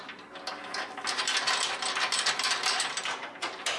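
Hand ratchet clicking rapidly as the crimp nuts on the lower control arm pivot bolts are run down snug.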